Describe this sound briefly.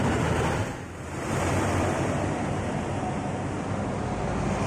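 Daewoo BH117H coach bus driving past with its diesel engine running.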